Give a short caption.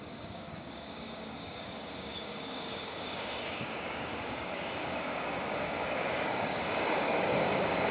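A Stadtbahnwagen B (B80D) light-rail train arrives through the tunnel into an underground station.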